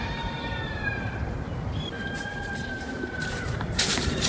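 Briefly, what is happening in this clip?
Birds chirping.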